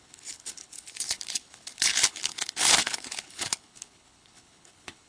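Trading card pack wrapper torn open and crinkled by hand, a run of tearing and crinkling lasting about three seconds, loudest in the middle, followed by a few faint ticks of cards being handled.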